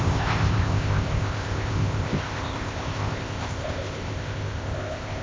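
Floodwater rushing and churning, with a steady low engine hum underneath and faint voices in the distance.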